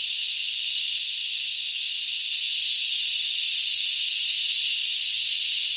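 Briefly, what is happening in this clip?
A dense chorus of cicadas singing in unison: a loud, steady, high-pitched drone.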